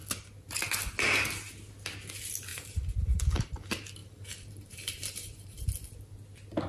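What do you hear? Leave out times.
Hands handling plastic slime containers and a glitter bottle: scattered plastic clicks and taps and crinkly rustling.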